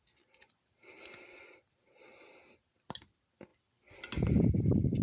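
Two soft breaths near the microphone, then a sharp click, plausibly plastic building-figure parts snapping together, and a louder low rumble for the last second or so.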